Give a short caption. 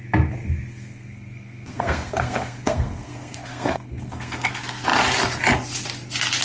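A few light knocks.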